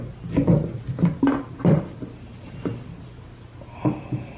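Pliers clicking and tapping against the plastic fuel tank of a Jon Cutter G5800 chainsaw while fishing inside the filler opening for the fuel line. About eight sharp, irregular clicks with short pauses between.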